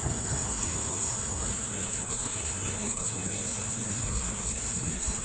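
Steady, high-pitched insect chorus, with a low rumble underneath.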